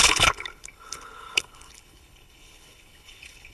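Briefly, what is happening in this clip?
Water sloshing and bubbling around a camera held underwater in rough surf, with several sudden loud noises.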